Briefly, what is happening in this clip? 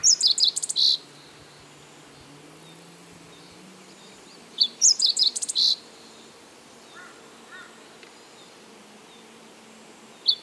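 Meadow bunting singing.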